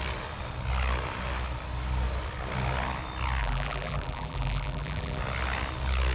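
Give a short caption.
SAB Kraken 580 electric RC helicopter in flight at a higher head speed.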